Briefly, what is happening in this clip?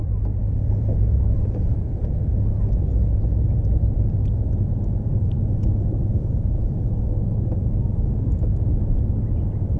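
Steady low rumble with a constant hum aboard a bass boat on open water.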